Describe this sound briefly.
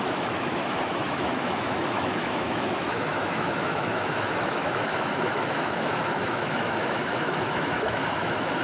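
Rushing water of a rocky mountain stream spilling over a small cascade between boulders: a steady, even rush that jumps in level a few times.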